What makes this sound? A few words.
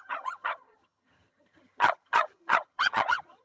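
dog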